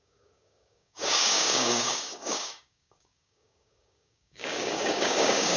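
A person with a cold breathing heavily right at the microphone: two long, loud, rasping breaths, one about half a second in and one near the end, with quiet pauses between.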